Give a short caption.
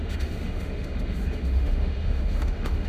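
Car engine idling, heard as a steady low rumble inside the cabin, with a few small metallic clicks and jingles from a handbag's chain strap and clasp being handled.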